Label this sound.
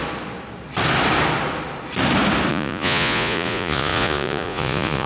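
punches on mitts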